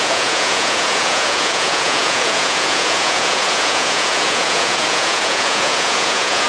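Small waterfall pouring over rocks into a mountain stream: a steady, even rush of water.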